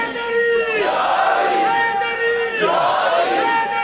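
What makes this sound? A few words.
crowd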